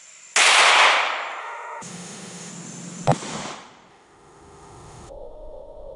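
A single 9mm shot from a Glock 43 pistol about half a second in: a sharp crack that rings off and fades over about a second. A second, shorter sharp crack comes a little past halfway.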